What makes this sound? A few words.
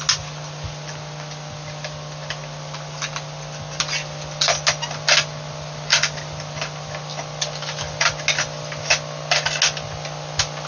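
portable stereo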